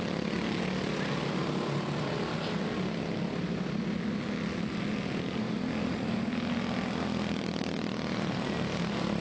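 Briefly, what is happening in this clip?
Quarter midget race cars running at speed: a continuous, steady buzz of small single-cylinder engines.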